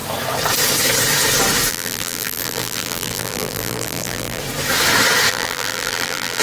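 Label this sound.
frying oil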